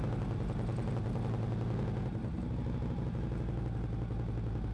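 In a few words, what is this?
motorcycle engine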